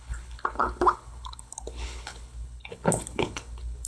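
Small wet mouth sounds and lip smacks of tasting, close to the microphone, in two short clusters of clicks about a second in and again about three seconds in.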